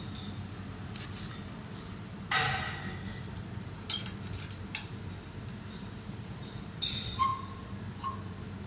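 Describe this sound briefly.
Light metallic clicks and clinks of a steel Allen key working a screw on a stainless-steel homogenizer block and knocking against its steel rods.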